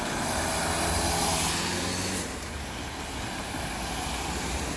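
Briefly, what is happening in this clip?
Road traffic driving over a level crossing close by: a delivery van, a Toyota pickup and a Toyota people carrier pass one after another, engines running and tyres on the road.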